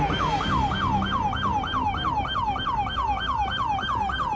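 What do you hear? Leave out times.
An emergency vehicle siren running through its modes.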